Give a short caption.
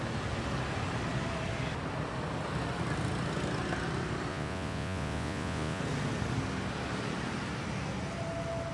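Steady road traffic noise from cars and motorbikes passing on a busy street.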